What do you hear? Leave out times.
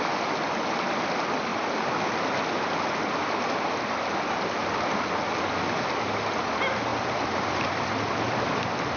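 River water rushing steadily over a rocky bed.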